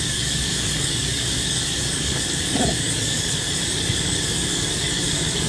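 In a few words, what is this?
monkey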